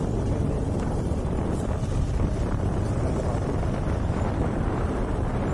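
Wind buffeting the microphone: a loud, steady low rushing noise with no distinct events.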